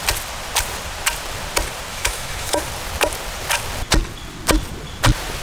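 Long wooden pestle pounding garlic, ginger and black pepper in a traditional stone mortar (ural). The sharp knocks come in a steady rhythm of about two a second.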